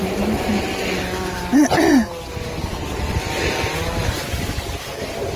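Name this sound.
engine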